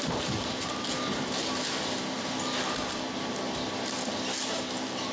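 Rustling and crinkling of plastic and cardboard in short scrapes every second or so, as a boxed printer is packed and wrapped in plastic stretch film, over a steady hum.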